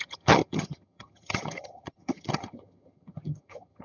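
A trading card pack wrapper being torn open and crinkled, with the cards handled: irregular crackling and rustling bursts that thin out toward the end.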